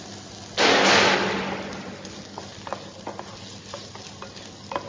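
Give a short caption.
Diced tomatoes sizzling in a small saucepan with sautéed onion, garlic and carrot, stirred with a wooden spatula that ticks and scrapes against the pan.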